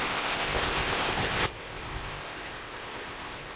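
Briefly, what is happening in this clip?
Rain falling steadily on a tent, a continuous hiss.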